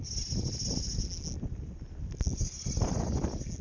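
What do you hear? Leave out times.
Wind buffeting the microphone in a low rumble.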